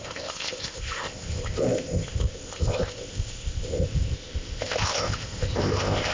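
Pond water splashing and sloshing in irregular bursts as a hooked carp thrashes at the surface and a landing net is swept through the water and lifted around it.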